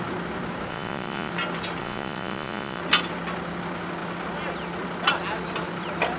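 Borewell drilling rig's engine running steadily with a constant hum, with a few sharp clicks or knocks at irregular intervals.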